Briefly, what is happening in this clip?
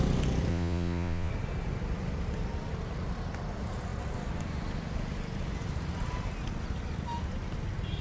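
Mixed city road traffic.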